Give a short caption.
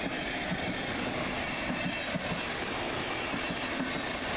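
Intercity passenger train hauled by an electric locomotive passing at speed: a steady loud rush of wheel and rail noise as the coaches go by.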